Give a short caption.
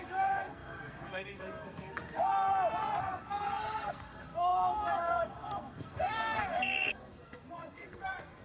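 Several people shouting and yelling during a football play, their calls overlapping in bursts.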